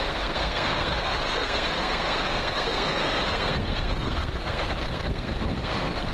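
Steady roar of ore-processing plant machinery running, an even wash of noise with no distinct knocks or changes.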